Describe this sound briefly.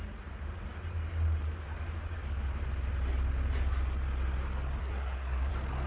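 Steady low rumble of a motorboat under way, its engine drone mixed with wind buffeting the microphone.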